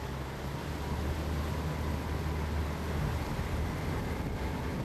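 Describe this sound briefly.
Boat motor running steadily as the boat moves along over floodwater, with water and wind noise over it.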